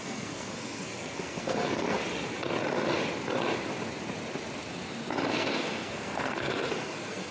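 Aerial fireworks going off: a sharp bang, then a series of crackling bursts about a second apart, and two more sharp bangs near the end.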